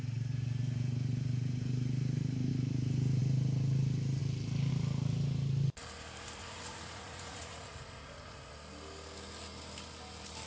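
Small two-stroke brush cutter engine running steadily and loud, then dropping abruptly to a fainter, higher engine whine about six seconds in.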